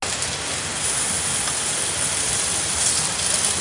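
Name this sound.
frying food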